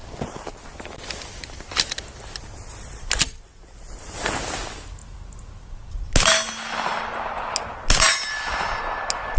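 Four suppressed 9mm pistol shots from a Glock 17 fitted with a Gemtech Blackside suppressor, firing 115-grain ammunition, about one and a half seconds apart. Each is followed by the ringing clang of a steel target being hit. Two lighter clicks come a few seconds before the first shot.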